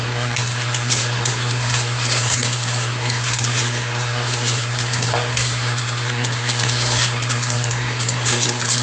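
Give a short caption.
Aluminium foil crinkling and crackling in fits and starts as it is pulled open around freshly air-fried salmon.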